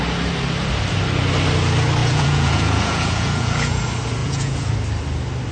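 A motor vehicle passing on the street: its engine and tyre noise build to a peak about one and a half to two and a half seconds in, then fall away, over steady street background noise.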